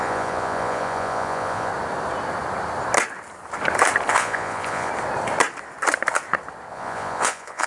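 Rustling through undergrowth, then airsoft pump-action shotguns firing: three sharp shots about two seconds apart, starting about a third of the way in, with smaller clicks and snaps between them.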